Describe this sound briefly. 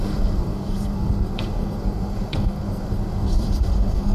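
Chalk writing on a blackboard: faint scratching strokes with a few sharp taps as the chalk strikes the board, over a low steady hum.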